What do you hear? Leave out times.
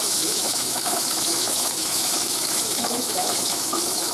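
Fish pieces shallow-frying in hot oil in a wok: a steady sizzle with a few sharp pops.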